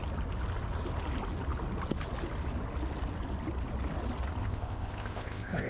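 Steady rush of a fast river current flowing around wading legs, with a few small clicks over it.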